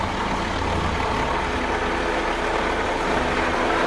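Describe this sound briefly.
Helicopter running steadily, a continuous engine and rotor noise with a low throb.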